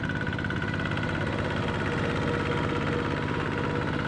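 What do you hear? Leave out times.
Single-cylinder Kubota ZT diesel engines of two-wheel walking tractors chugging steadily under load while pulling cage wheels and a harrow through a rice paddy. The engine note jumps to a different pitch a few times as one tractor gives way to another.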